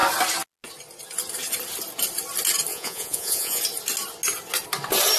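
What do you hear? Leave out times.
Electric mixer grinder (mixie) run in short pulses: a softer run first.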